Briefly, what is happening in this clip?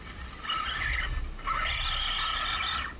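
Axial Wraith radio-controlled crawler's electric motor and gears whining in short, uneven throttle bursts as it climbs a steep dirt and rock slope.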